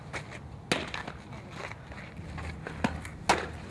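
Softball smacking into leather fielding gloves: a sharp pop about a second in and two more near the end, the last the loudest, over steady outdoor field noise.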